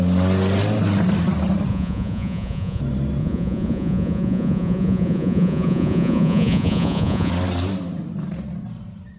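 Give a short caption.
Engine of a bare-chassis GT40 replica running steadily close by.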